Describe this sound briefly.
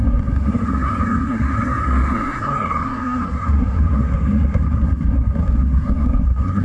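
Racing kart's engine at racing speed, its pitch repeatedly climbing as it accelerates and dropping off when it lifts for corners.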